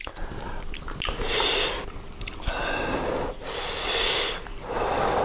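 A man breathing hard through nose and mouth, about one breath a second, with sniffs, from the heat of very spicy kimchi. A few small clicks come between the breaths.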